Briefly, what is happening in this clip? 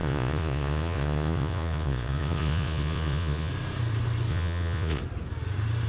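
Motorcycle engine running under way, heard from the bike with wind noise on the microphone.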